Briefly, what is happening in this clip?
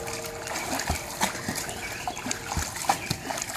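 Swimming-pool water splashing and sloshing as a dog and a person move through it, with sharp slaps of a ball being hit back and forth.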